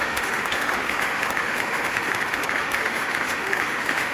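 Large arena crowd applauding steadily: a dense patter of many hands clapping.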